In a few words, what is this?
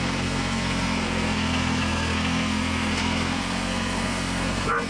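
tractor engine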